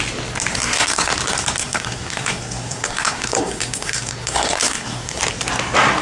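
Foil booster-pack wrapper crinkling as it is handled, with many small irregular crackles.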